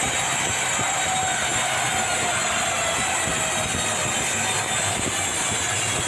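Sawmill band saw cutting lengthwise through a dry bengkirai (yellow balau) log, a steady, loud, hissing cut that does not let up.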